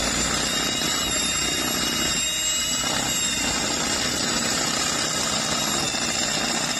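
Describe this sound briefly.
Electric hand mixer running with a steady high whine, its beaters churning chunks of butter into the biscuit mix in a plastic bowl.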